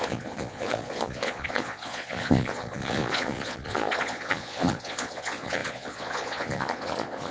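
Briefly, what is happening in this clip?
Alabai (Central Asian Shepherd) puppies eating from bowls: irregular wet chewing and smacking sounds.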